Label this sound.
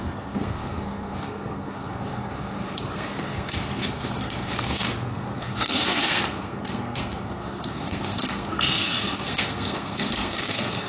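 wrapping paper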